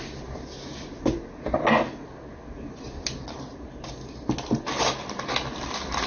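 An offset spatula cutting lemon curd meringue squares in a foil-lined baking tin: a few sharp clicks of the blade, the loudest about one and a half seconds in, then a run of scraping and foil crinkling as a square is worked loose and lifted out.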